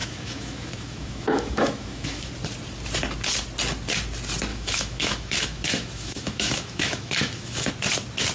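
A deck of oracle cards being shuffled by hand: one louder clatter about a second in, then a run of short card snaps at about three a second.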